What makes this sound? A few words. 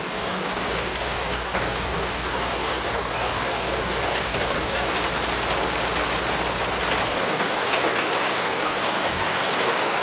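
rain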